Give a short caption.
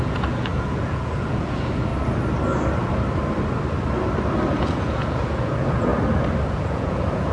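Steady low rumble of distant engine noise.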